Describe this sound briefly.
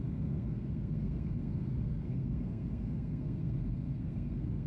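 Steady low rumble of a Boeing 737-800's CFM56 engines and airflow inside the passenger cabin, heard from a window seat beside the wing during the descent on approach.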